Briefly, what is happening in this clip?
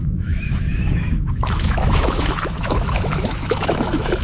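A low steady rumble.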